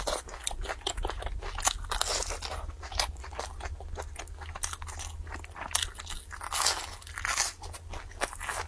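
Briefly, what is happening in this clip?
Close-miked biting, crunching and chewing of crispy Chinese fried dough sticks (youtiao): many sharp crackly crunches, with a few louder bites along the way.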